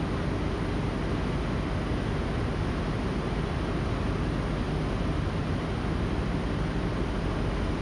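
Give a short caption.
Steady, unchanging noise like a hiss, with a faint low hum underneath and no distinct knocks or events.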